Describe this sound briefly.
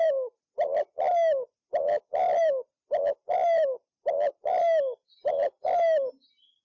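Spotted dove (tekukur) lure call: repeated phrases of three or four low, falling coos, separated by gaps of silence.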